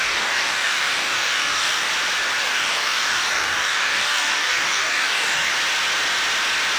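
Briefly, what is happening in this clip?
Electric motor and propeller of a Caipirinha fixed-wing FPV drone in flight, heard through its onboard camera: a steady high whine over loud rushing wind.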